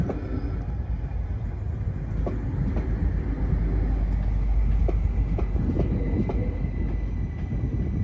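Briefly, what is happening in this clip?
Elron Stadler FLIRT electric multiple unit sounds two short horn toots.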